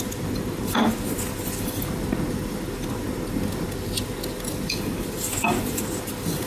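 Small whittling knife paring and scraping little cuts in koa wood, rounding off carved teeth: faint scattered ticks, with two sharper clicks about half a second in and about five and a half seconds in.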